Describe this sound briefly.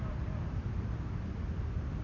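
Low, steady rumble of a Coast Guard response boat's twin 225 hp outboard motors running at slow speed as it moves off.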